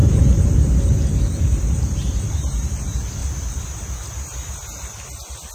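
Rolling thunder: a deep rumble that fades away over about six seconds, with insects trilling steadily.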